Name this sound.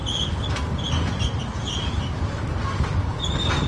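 freight train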